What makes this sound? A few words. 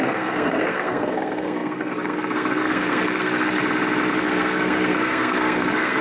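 generator engine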